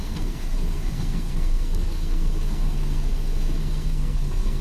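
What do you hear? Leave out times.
Boat motor running steadily at trolling speed, a low hum under water splashing at the hull as a small fish is reeled up to the surface.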